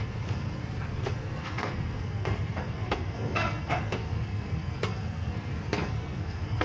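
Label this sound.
pots and pans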